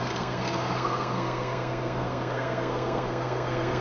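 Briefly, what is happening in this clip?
Chichibu Railway Deki 300-class electric locomotive creeping slowly up to a train for coupling, its equipment humming steadily, with faint clicks and a few short squeals from the running gear.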